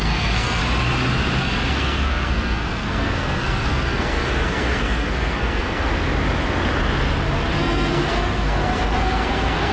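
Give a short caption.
Steady road traffic on a city street: a continuous rumble of passing motor vehicles, engines and tyres.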